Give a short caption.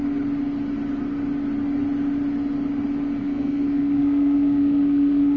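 Roache 2400 Turbo electric hand dryer running: a steady blast of air over a strong, even motor hum.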